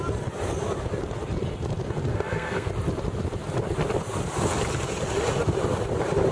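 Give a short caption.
Taxi driving through city streets, heard from inside the cab with a side window open: steady engine, road and wind noise, with some voices.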